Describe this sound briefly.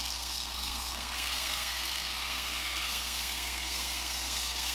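Burger patties sizzling in a cast-iron skillet on a portable propane camp stove, over a steady low rumble.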